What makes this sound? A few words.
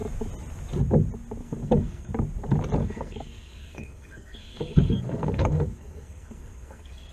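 kayak hull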